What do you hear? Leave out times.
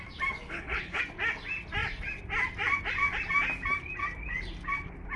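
Young ducks peeping continuously in a rapid string of short rising cheeps.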